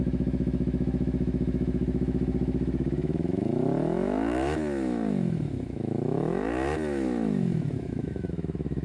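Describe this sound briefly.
Kawasaki Ninja 300's parallel-twin engine breathing through a DG Performance V2 slip-on exhaust, idling steadily.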